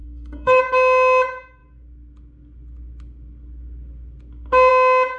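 Small aftermarket electric 'train horn' on a Yamaha WR250R motorcycle sounding in honks of one steady pitch: a quick tap running into a blast of about a second, starting about half a second in, then a second blast of just over half a second near the end. Pretty loud, though it doesn't sound like a train.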